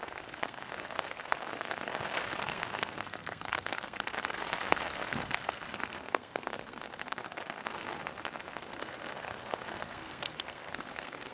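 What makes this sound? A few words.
rain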